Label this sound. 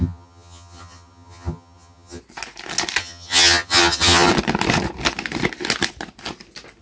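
card packet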